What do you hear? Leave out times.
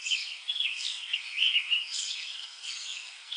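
Small birds chirping, a dense run of short overlapping calls.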